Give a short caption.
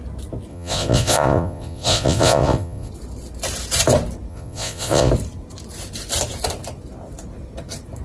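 Kitchen knife slicing an onion into thin strips on a wooden cutting board, each cut ending in a knock of the blade on the board.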